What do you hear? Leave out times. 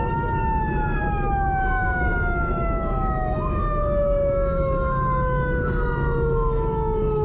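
Fire engine sirens heard from on board.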